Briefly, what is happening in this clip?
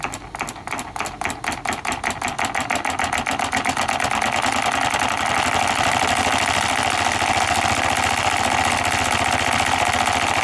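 Homemade solenoid engine, an electromagnet coil pulling a nail plunger that drives a crank and flywheel, running with a fast, even clatter, its switch clicking each time the coil is energized.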